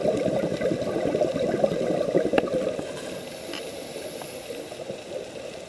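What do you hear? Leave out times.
Scuba diver's breathing heard underwater.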